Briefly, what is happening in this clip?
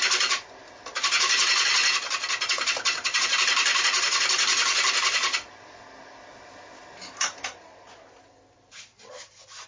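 Gouge cutting the outside of a spinning kiln-dried pine bowl blank on a wood lathe.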